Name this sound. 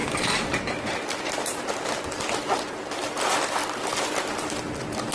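measuring spoon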